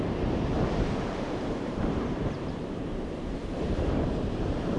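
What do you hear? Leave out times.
Ocean surf breaking and washing up a sandy beach, a steady rushing wash that swells and eases with the waves, with wind buffeting the microphone.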